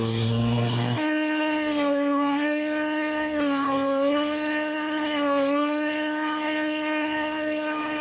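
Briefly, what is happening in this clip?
Small electric motor of a homemade disc sander running with a steady whine.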